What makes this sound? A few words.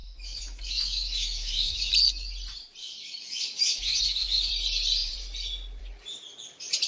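lovebird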